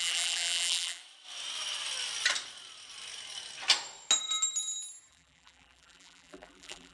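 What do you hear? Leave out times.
Handheld power grinder with an abrasive cut-off wheel cutting through a steel padlock shackle.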